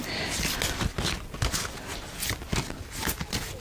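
A tarot deck being shuffled by hand: a soft rustle of cards, then a run of quick, irregular flicks and snaps as the cards slide against each other.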